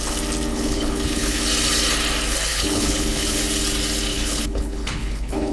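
A knob of butter sizzling as it melts into hot caramelised sugar in a stainless steel pot while a wooden spoon stirs it. The sizzle thins out about four and a half seconds in.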